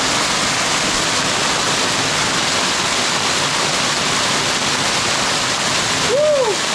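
Waterfall water rushing steadily right beside the path. About six seconds in, a short pitched call rises and falls over it.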